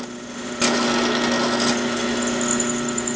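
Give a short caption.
Benchtop drill press running, drilling 17/64-inch tap holes for an 8 mm tap through an aluminium plate.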